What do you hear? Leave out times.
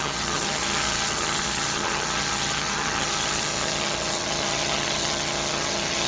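Pressure washer running steadily, its motor humming under the hiss of the high-pressure water jet spraying onto a porcelain tile to rinse off the cleaner.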